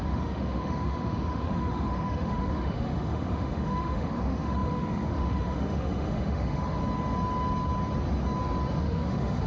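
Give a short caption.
EH500 electric freight locomotive moving off slowly with a container train, its traction equipment giving a steady high whine over the rumble of the wheels on the rails. The sound grows slowly louder as the locomotive draws past.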